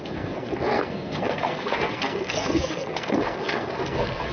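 Water lapping and sloshing around wharf pilings, with scattered small clicks and knocks and a brief hiss about two and a half seconds in.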